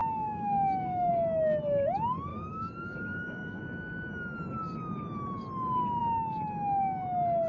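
Fire engine siren wailing: a tone that slides slowly down in pitch, then sweeps quickly back up, twice, about six seconds apart. Low steady road rumble underneath.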